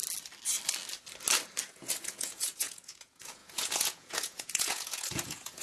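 Shiny foil wrapper of a hockey card pack being torn open and crinkled in the hands: a rapid, irregular run of sharp crackles.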